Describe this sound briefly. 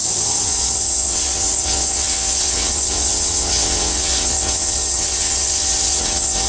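Compressed air hissing steadily out of a homemade experimental air engine fed from a blow gun.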